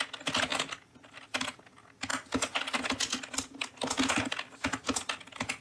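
Typing on a computer keyboard: runs of quick key presses, with a pause of about a second near the start.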